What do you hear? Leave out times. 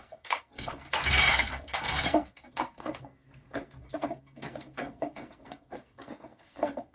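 Steel lifting chains of an engine hoist clinking and rattling in irregular bursts as they are handled, with one sharp metallic clank late on.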